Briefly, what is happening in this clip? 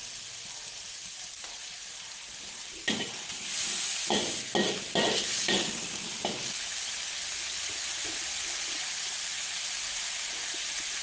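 Chopped salted mustard greens and ground pork sizzling in a wok, with bursts of clicking and scraping as a metal spatula stirs them against the pan.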